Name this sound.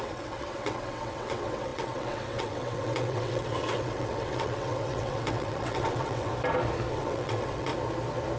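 metal cup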